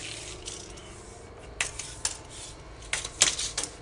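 A steel tape measure being handled with its blade extended, giving about five sharp light metallic clicks and rattles, mostly in the second half.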